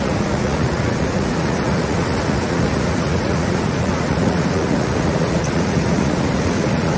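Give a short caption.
Muddy floodwater rushing through and over a concrete culvert.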